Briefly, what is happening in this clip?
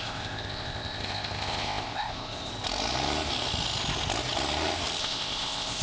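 Trial truck's diesel engine working hard as the truck drives out of a pit and over rough ground, its pitch shifting up and down with the throttle.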